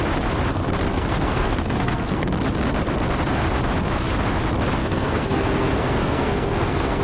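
Wind rushing over the microphone of a motorcycle moving at cruising speed, with the bike's engine running steadily underneath.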